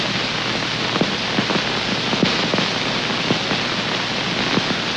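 Steady hiss of an old film soundtrack, with half a dozen faint clicks and crackles scattered through it.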